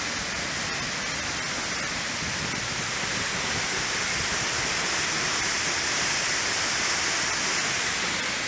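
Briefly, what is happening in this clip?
A tall waterfall (about 72 m high) rushing: an unbroken, steady noise of falling water.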